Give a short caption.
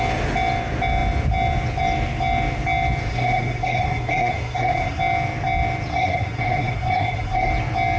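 A Japanese railway level-crossing warning bell rings steadily and without pause. Under it, the diesel engine of a JR Shikoku 2000 series railcar rumbles and grows louder as the railcar approaches.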